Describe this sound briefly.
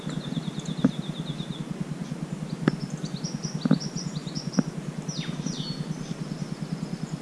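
Sony a7III camera shutter firing in five short bursts of rapid frames. Between the bursts small birds chirp.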